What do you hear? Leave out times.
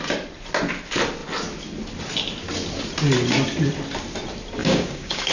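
A metal hand tool scraping and chipping old plaster off a stone wall.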